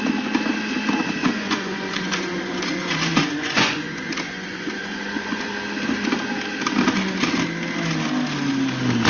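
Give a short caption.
Electric juicer motor running as carrot pieces are pushed down its feed tube and ground to pulp, its pitch sagging under the load and rising again several times. A few sharp knocks cut through it.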